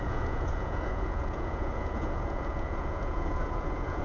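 Inside a Volvo B7TL double-decker bus on the move: the steady drone of its diesel engine and driveline with road rumble, and a faint steady high whine.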